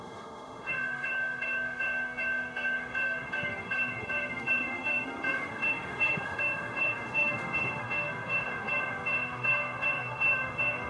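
Railroad grade-crossing warning bell starts about half a second in and rings steadily at about three strikes a second, a signal that a train is approaching.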